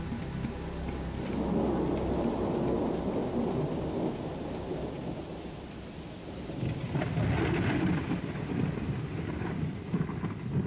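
Thunderstorm: thunder rumbling over steady rain, with a louder peal that opens with a sharp crack about seven seconds in.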